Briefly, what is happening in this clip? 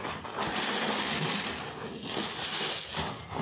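Soap-soaked sponges being squeezed and kneaded by hand in thick suds.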